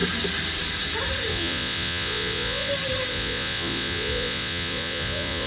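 Instant Pot's steam release valve venting a loud, steady hiss of steam: a quick release of pressure after pressure cooking.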